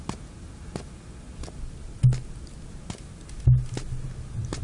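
Slow footsteps across a room floor, a soft click about every half second. A low hum comes in about two seconds in.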